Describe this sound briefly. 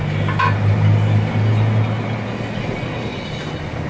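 Kitchen pots and utensils clinking.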